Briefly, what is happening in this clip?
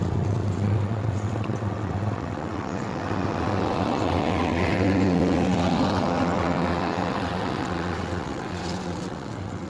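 Road traffic: motor vehicles passing close by over a steady low engine hum.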